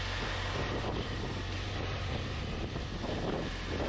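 Wind buffeting the microphone while a BMW F700GS motorcycle rides along at road speed, with the parallel-twin engine's steady low drone underneath.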